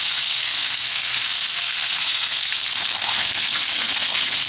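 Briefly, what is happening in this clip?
Garden hose spraying water into a plastic kiddie pool.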